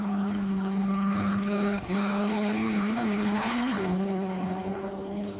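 Škoda Fabia rally car's four-cylinder engine held at high revs on a gravel stage, its steady note dipping briefly and recovering about three times.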